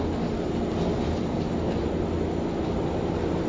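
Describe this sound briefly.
Tokyu 9000 series electric train running along the track, heard from inside the front car.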